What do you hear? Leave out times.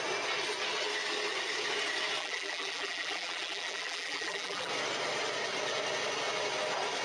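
Oil press machine running.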